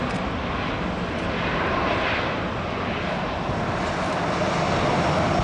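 Jet engines of an Airbus A320 airliner running as it rolls along the runway after landing: a steady rushing noise that grows slightly louder in the second half.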